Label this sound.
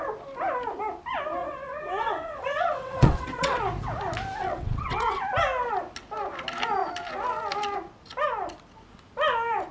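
puppy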